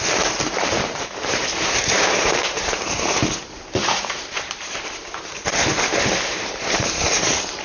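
Nylon rucksack fabric rustling and crinkling as a camping stove is pushed down into the pack's main compartment and the pack is shifted about, with a few small knocks and clicks.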